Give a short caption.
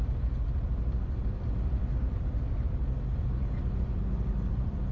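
Heavy truck's diesel engine and road noise heard from inside the cab while cruising.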